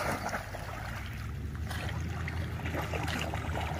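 Black dog wading and splashing through shallow lake water, over a steady low rumble.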